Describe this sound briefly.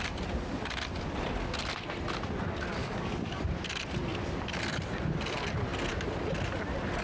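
Outdoor ambience.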